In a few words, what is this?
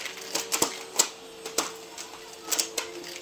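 vacuum cleaner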